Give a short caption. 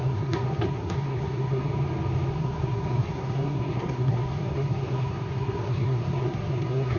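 Steady hum of a motor-driven fan, such as a kitchen extractor, running unchanged, with a low drone and a thin constant whine above it.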